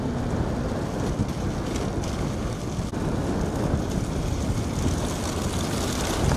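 Steady wind and road noise from a vehicle moving at speed, with wind buffeting the microphone.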